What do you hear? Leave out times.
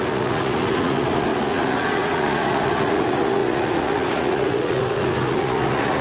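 IMCA Sport Mod dirt-track race cars running at racing speed, several engines at once, their pitch wavering up and down continuously.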